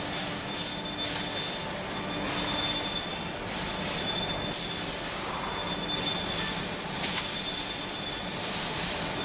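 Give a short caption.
Automatic cake production line machinery running steadily. It has a low hum, a high whine that comes and goes, and repeated short bursts of hiss.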